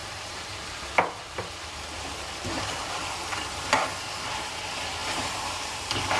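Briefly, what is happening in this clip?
Crab pieces and masala paste frying in a kadai with a steady sizzle, while a spoon stirs the mix, scraping and clicking against the pan now and then.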